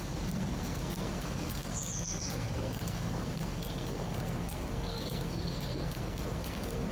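Hens pecking at a corn cob: faint, irregular clicks of beaks striking the kernels. About two seconds in, a bird gives a brief falling run of high chirps.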